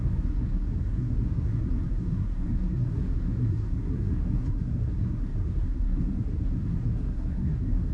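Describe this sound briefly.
Steady low rumble of jet airliner cabin noise, engines and airflow heard from inside the cabin during the descent to land.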